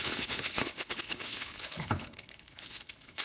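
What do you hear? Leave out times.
Foil balloon crinkling and adhesive tape being pulled and pressed on as tape tabs are fixed to the balloon: dense, irregular crackling with a few louder sharp crackles.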